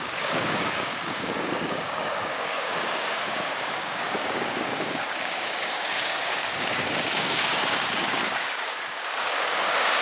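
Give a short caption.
Sea surf washing over a rocky shore, mixed with wind buffeting the microphone.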